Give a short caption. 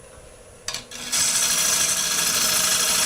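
A few knocks of tool handling.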